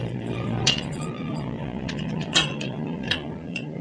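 A few faint, sharp clicks or clinks, irregularly spaced, over a low steady background hum.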